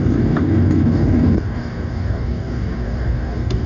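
A steady low rumble with a thin high whine over it. A single sharp click comes about one and a half seconds in, after which the rumble is quieter.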